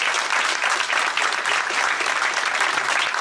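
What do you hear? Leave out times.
Audience applauding.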